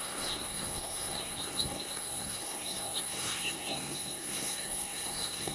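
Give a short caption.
A steady high-pitched insect chorus with scattered short bird chirps.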